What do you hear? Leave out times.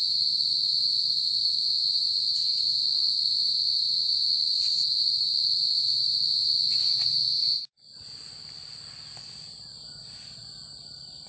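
Steady, loud insect chorus, one continuous high buzz.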